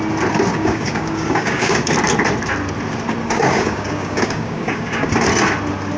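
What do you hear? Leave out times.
An old Ford pickup truck's body crunching and cracking as an excavator's bucket and thumb crush it, in many irregular loud crunches. Beneath them runs the excavator's engine, a steady hum.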